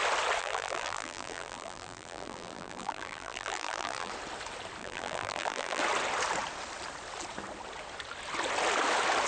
Kalles gränd, Degerhamn, Sverige - Degerhamn small waves sandy beach.
Degerhamn, sandy beach small dynamic waves. Recorded with zoom h6 and Rode ntg3. Øivind Weingaarde.
Kalmar län, Sverige, 10 September 2020, 11:45